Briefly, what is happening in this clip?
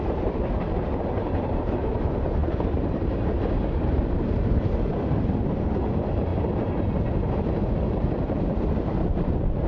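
Freight train rolling past close by: steady rumble of steel wheels on rail, with clicks as the wheels pass over rail joints, as tank cars, a covered hopper and autorack cars go by.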